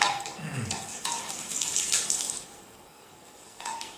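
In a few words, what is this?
spoon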